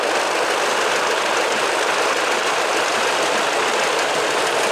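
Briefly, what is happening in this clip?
Royal Aircraft Factory B.E.2 biplane's piston engine and propeller running as it taxis past on grass.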